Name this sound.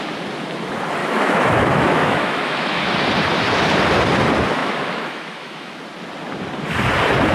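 ocean waves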